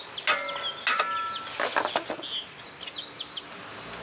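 Two sharp hammer blows on steel about half a second apart, each with a brief metallic ring, knocking the tie rod end's taper loose from the steering knuckle of a MK4 VW's front suspension; a few lighter metal clinks follow.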